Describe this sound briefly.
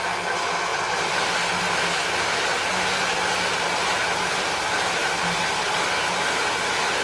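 Bench drill press running steadily with an abrasive wheel in its chuck, rubbing against a 2 mm brass motif mounted on a wooden board to polish it. Over a steady motor whine, the scuffing hiss of wheel on metal rises and falls several times.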